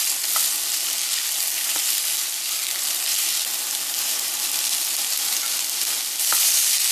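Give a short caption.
Onions, ham strips and shrimp sizzling in hot olive oil in a nonstick wok, stirred with a wooden spatula.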